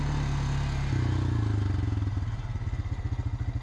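ATV engine running while being ridden. Its note steps up about a second in, then slows to an even, pulsing beat through the second half.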